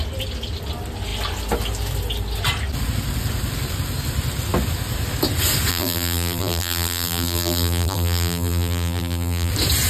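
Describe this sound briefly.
Chicken sizzling in a black iron wok while a metal ladle scrapes and knocks against the pan as the chicken is stir-fried, under the steady low rumble of a gas burner.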